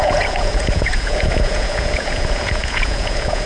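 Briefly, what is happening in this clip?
Muffled underwater ambience heard by a submerged camera: a steady low rumble of water movement that swells and fades, with scattered sharp clicks and knocks.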